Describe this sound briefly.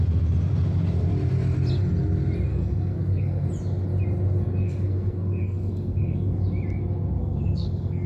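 Double-collared seedeaters (coleiros) feeding in grass, giving short high chirps again and again over a steady low rumble of distant traffic.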